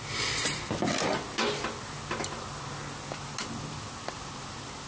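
Handling noise from a handheld two-pole voltage tester and its probes being picked up and moved: a handful of light plastic clicks and knocks, with a short rustle about half a second in.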